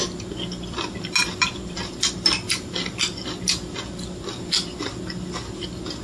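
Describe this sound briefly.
A person eating close to the microphone, chewing cold soup vegetables and sliced boiled pork.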